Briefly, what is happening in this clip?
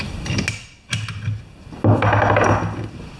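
Small steel transaxle parts (washers, gears and clips) clinking and rattling as they are handled and set down: scattered light clinks.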